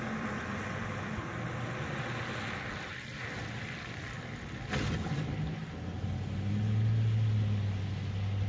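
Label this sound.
vehicle engine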